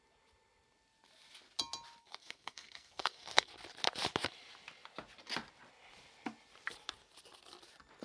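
Kitchen utensils handled on a wooden tabletop: a quick run of clicks, taps and clatters with crinkly rustling between them, starting about a second in and busiest in the middle.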